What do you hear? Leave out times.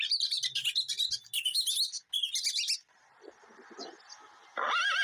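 Chickens clucking and squawking in short bursts of calls, followed after a cut by a horse's long quavering whinny.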